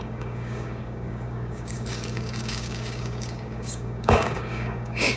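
A single sharp knock about three and a half seconds in, like a hard object set down on a table, over a faint steady low hum, with a softer short sound a second later.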